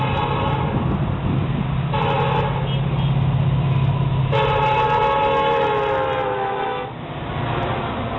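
Diesel locomotive air horn on an approaching Florida East Coast Railway freight train, sounding the end of a grade-crossing signal: a long blast, a short one, then a final long blast whose pitch drops slightly as the locomotive passes. Under the horn is a steady low diesel engine rumble, and after the last blast comes the noise of the passing locomotives and cars.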